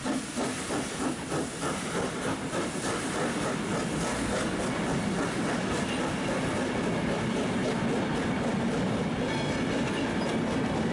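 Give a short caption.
GNR(I) V Class 4-4-0 compound steam locomotive No. 85 Merlin pulling out.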